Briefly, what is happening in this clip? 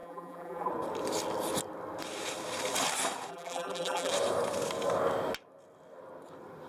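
Gloved hands rummaging through dumpster trash: plastic sheeting, paper and styrofoam packing rustling and crackling in irregular bursts as scrap wire is pulled out of the pile.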